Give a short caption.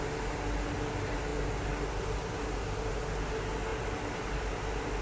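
Steady hum of an MTR Q-train electric train standing at the platform with its doors open, its air-conditioning and auxiliary equipment running, with passengers talking around it.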